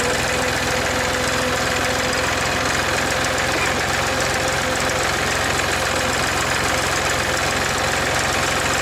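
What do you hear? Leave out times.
Massey Ferguson 231 tractor's diesel engine running steadily under the driver's seat as the tractor drives along, with a steady whine over the low rumble.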